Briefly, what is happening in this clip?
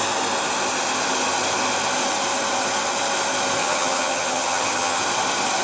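Vacuum cleaner running steadily.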